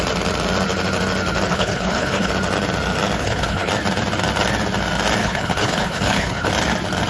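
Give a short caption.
Top Fuel nitro drag motorcycle engine being fired up.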